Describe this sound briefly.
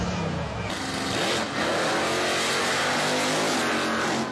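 Drag-racing cars launching hard at full throttle, engines revving and gliding up in pitch with gear changes.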